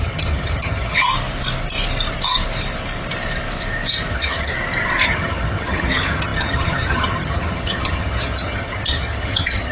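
Small scissors snipping through paper: a quick, irregular run of faint snips that stops a couple of seconds before the end.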